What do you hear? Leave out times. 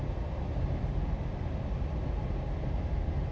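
Steady highway driving noise from a moving car, tyres and wind, as a Peterbilt semi-truck drives alongside in the next lane. The drone stays even throughout.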